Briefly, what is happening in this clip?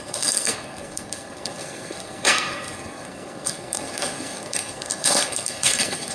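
A person climbing a pine trunk: irregular scraping and crackling against the bark.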